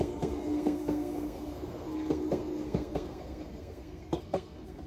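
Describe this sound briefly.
A train passing on the rails, its wheels clacking sharply over rail joints over a steady rumble and a low hum.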